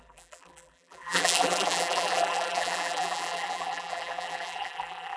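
Kitchen robot (Thermomix-type) blades chopping onions at speed 5: the motor starts abruptly about a second in, a steady whine with a dense chopping noise that runs on and slowly eases.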